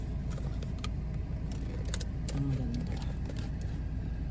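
Steady low rumble inside a car, with a small cardboard box being opened by hand: a few light clicks and rustles as its flaps are pulled open.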